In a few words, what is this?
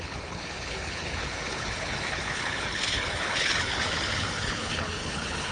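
wind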